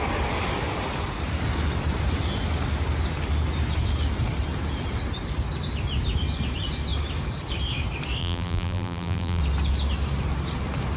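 Outdoor morning ambience: small birds chirping in quick, short calls from about one and a half seconds in through the middle, and once more near the end, over a steady background rumble.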